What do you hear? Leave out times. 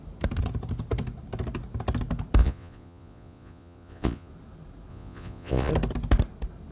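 Computer keyboard typing in quick runs of keystrokes.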